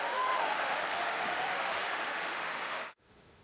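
Tennis crowd in a stadium applauding and cheering a won point, cutting off suddenly about three seconds in.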